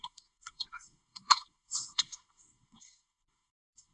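A few faint, scattered clicks at a computer, bunched in the first two and a half seconds.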